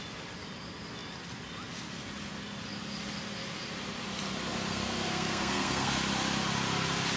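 A motor vehicle passing nearby: a low engine hum with road noise that grows louder over the second half, over outdoor ambience with faint, high, repeated insect chirps in the first half.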